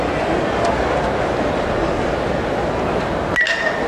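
Steady ballpark crowd noise, then about three and a half seconds in an aluminum bat meets the ball with a sharp ping that rings briefly: a hard-hit ground ball.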